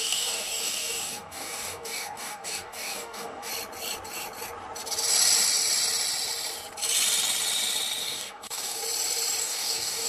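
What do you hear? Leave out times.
A turning tool cutting a spinning wooden blank on a lathe.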